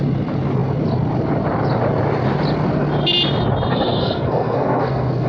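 A vehicle engine running steadily on the move, with road and wind noise, recorded from on board. A little past halfway come two short, high-pitched beeps.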